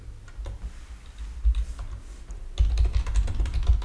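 Typing on a computer keyboard: a run of irregular keystroke clicks as a short name is entered. A low rumble sits under it and swells in the last second or so.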